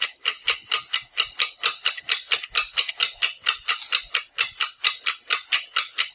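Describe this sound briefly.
Steady, even ticking.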